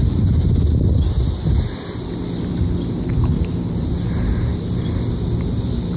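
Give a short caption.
Outdoor pond-side ambience: a steady, high insect drone throughout.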